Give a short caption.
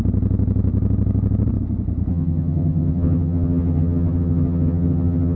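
Triumph Scrambler 1200 XC's 1200 cc parallel-twin engine running steadily in city riding. Its note shifts in pitch and strength several times as the rider changes throttle.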